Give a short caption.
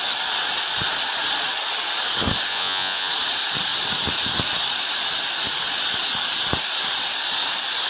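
Angle grinder with an abrasive disc grinding the curved edge of a steel cleaver blade made from a leaf spring. Its high motor whine is steady and wavers slightly in pitch as the disc bears on the steel, with scattered light ticks.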